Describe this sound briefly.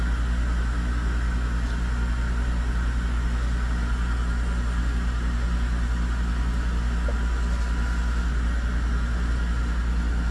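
Steady low mechanical hum of a running machine, unchanging, with an even hiss over it.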